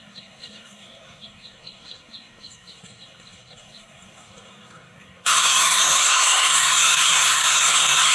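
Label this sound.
angle grinder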